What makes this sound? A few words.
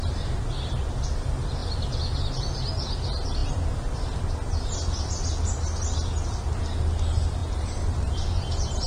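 bird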